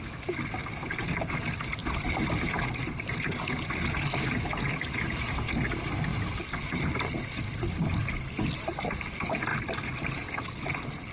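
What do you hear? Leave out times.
Water lapping and splashing irregularly against a kayak's hull as it is paddled through light chop, with paddle splashes.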